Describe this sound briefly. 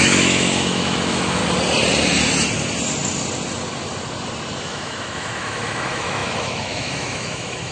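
Road traffic passing.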